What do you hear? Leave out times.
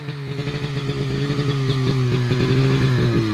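Polaris snowmobile engine running and growing louder as the sled comes up close.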